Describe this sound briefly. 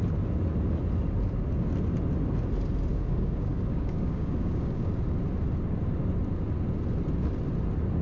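Airbus A321-211's CFM56 turbofan engines at takeoff thrust, heard inside the cabin from a window seat over the wing.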